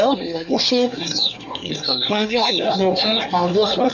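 Chickens clucking and calling, with many short, high, falling chirps, amid the voices of people nearby.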